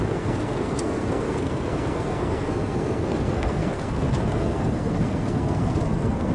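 Golf cart driving fast down a driveway: a steady noise of the cart and its tyres, with wind buffeting the microphone.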